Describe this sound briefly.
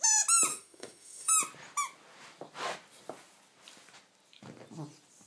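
A red bone-shaped squeaky dog toy squeaking as a cockapoo bites down on it.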